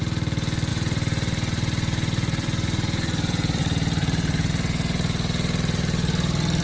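Small 49cc engine of a Chinese kids' ATV running steadily, getting a little louder near the end.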